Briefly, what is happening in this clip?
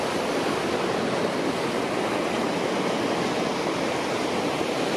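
Steady, even rushing of water with no rhythm or breaks.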